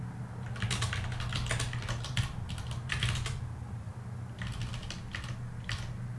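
Typing on a computer keyboard in two runs of quick keystrokes: a longer run from about a second in to past three seconds, then a shorter run near the end.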